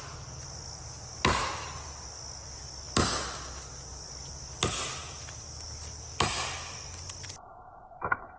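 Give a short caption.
Council Tool Velvicut axe chopping into the trunk of a hard, dead standing red oak to cut the felling notch.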